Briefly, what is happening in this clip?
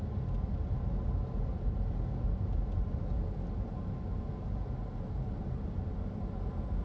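A car driving slowly, heard from inside the cabin: a steady low rumble of engine and tyre noise on a paved road.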